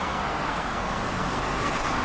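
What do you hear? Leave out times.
Road traffic passing on a city street: a steady wash of car noise with a low rumble underneath.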